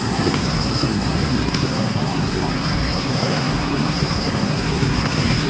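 Outdoor ambience: a steady low rumble, with insects chirring high in a band that swells and fades every second or so, and a few faint clicks.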